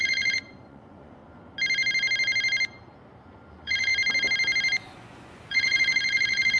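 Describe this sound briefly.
Mobile phone ringing with a fast-trilling, old-style phone-bell ringtone.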